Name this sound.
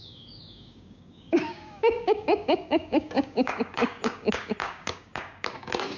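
applause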